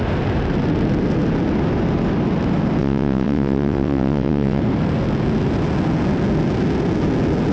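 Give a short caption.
A drone's propellers hum steadily.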